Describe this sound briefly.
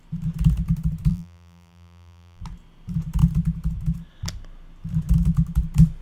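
Typing on a computer keyboard.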